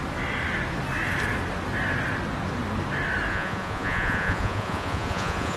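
A crow cawing five times in a row, each caw about half a second long and spaced roughly a second apart.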